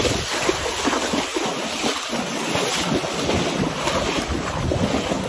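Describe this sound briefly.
Sea water splashing as horses wade through the shallows, with wind buffeting the microphone.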